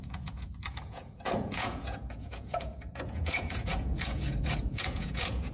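Metal scraper blade working along a wooden swiftlet nesting plank, scraping off leftover nest material in a run of sharp, irregular clicks and scrapes.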